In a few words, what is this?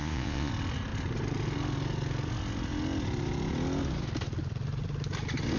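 motorcycle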